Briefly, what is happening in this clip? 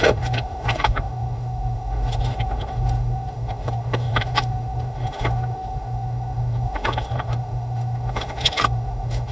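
Light, scattered clicks and taps of a clear Lexan polycarbonate sheet and a metal blade being handled and worked, over a steady low hum.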